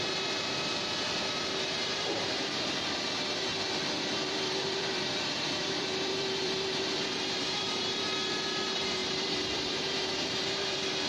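Hydraulic pump unit of a CNC pipe bending machine running steadily between bends: an even mechanical hum and hiss with a steady tone in it, with no bending strokes or knocks.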